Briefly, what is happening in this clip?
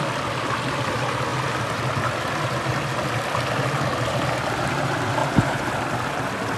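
Mountain stream flowing.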